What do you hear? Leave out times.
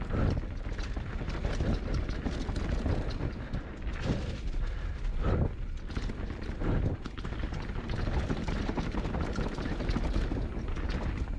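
Canyon Torque mountain bike riding down a dirt and stone trail: a continuous low rumble of tyres and riding noise, with frequent thuds and rattles as the bike hits bumps and rocks.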